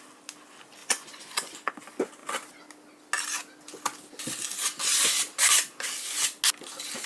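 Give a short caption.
Drywall taping knives scraping joint compound in a metal mud pan and across a wall: scattered scrapes and taps.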